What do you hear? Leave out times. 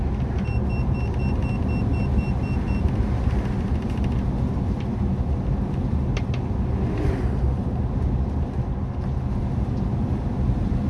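Steady engine and road rumble inside the cab of a converted-bus motorhome on the move.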